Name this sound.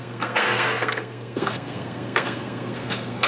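water, metal trays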